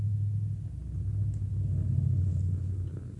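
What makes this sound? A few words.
lighter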